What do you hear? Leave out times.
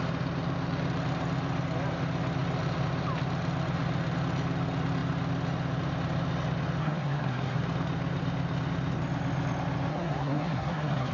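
Case 350 crawler dozer's engine running steadily.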